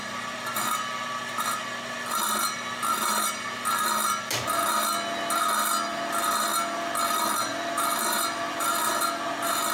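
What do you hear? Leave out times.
Horizontal milling machine cutting through a solid aluminium bar with an old circular saw blade on its arbor.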